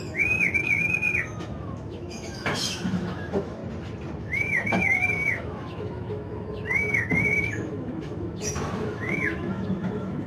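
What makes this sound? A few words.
whistling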